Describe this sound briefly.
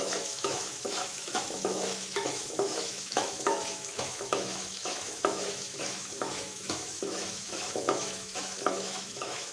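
Shallots, dried red chillies and garlic sizzling in hot oil in a non-stick kadai while a spatula stirs them, with many short scrapes and clicks against the pan. The shallots are being sautéed until they turn translucent.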